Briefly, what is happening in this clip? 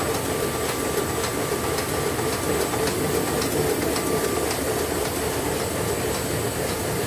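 Five-colour Heidelberg Speedmaster SM 52-5 sheetfed offset press running, a steady mechanical clatter with a thin high whine over it.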